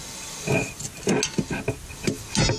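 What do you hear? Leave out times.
Hand ratchet with a 15 mm socket clicking in short runs of strokes while loosening the rusty front sway bar bushing bracket bolts, with odd metal knocks of tool on bracket.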